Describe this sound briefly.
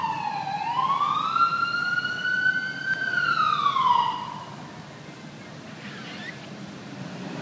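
Wailing siren from a passing emergency vehicle, its pitch sliding slowly down, back up, holding.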